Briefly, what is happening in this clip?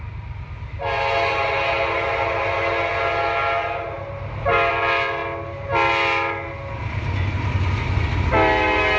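Freight diesel locomotive's multi-tone air horn sounding five blasts as the train approaches.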